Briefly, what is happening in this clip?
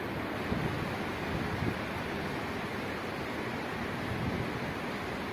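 Steady hiss of rain falling, with wind buffeting the microphone and making an uneven low rumble.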